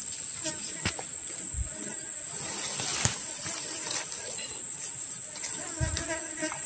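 Steady, high-pitched drone of insects in the swamp vegetation, with a few light clicks.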